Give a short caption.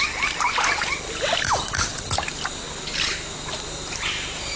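Squeaky animal chirps and short rising whistles.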